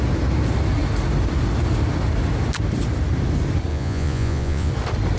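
Steady city traffic noise from cars on a wide avenue, with a sharp click about two and a half seconds in.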